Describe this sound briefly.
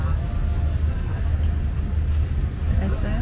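Steady low hum of an airliner cabin.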